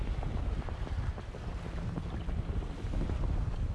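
Strong wind buffeting the microphone, over the low running of the boat's outboard motors, held in gear to stay over the line, and choppy water churning at the stern.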